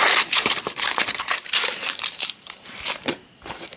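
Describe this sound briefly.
Foil trading-card pack wrappers of Bowman Chrome hobby packs being crinkled and torn open by hand, in irregular stop-start bursts of crackling.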